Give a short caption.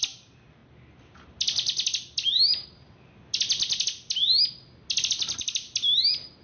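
Ciblek gunung (a prinia) calling: high, fast rattling notes, each ending in a quick rising upslur, given in clusters of two to four with short pauses between.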